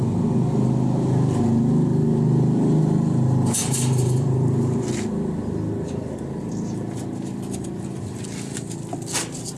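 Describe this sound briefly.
A steady low engine-like rumble that slowly fades, with a few sharp knocks and rattles over it.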